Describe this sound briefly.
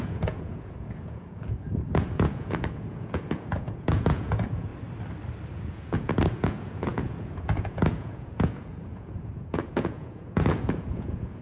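Fireworks display.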